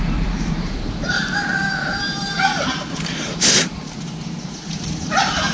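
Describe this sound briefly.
A rooster crowing faintly.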